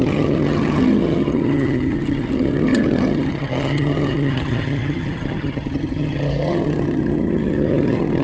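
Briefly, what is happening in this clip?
Yamaha dirt bike engine revving up and down continuously as it is ridden fast through tight woods, heard close up from an onboard camera, with a few short knocks as the bike hits bumps.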